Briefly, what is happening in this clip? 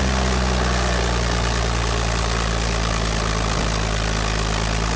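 An old Volvo road grader's diesel engine running loud and steady under heavy load while pulling a weighted sled.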